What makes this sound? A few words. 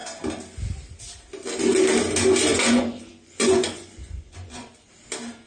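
straightedge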